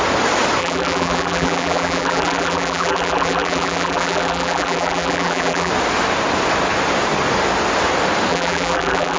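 Steady rush of sea water and wind on the deck of a moving coastal ship, the Hurtigruten's MS Finnmarken, with a faint low steady hum underneath. One brief knock a little over a second in.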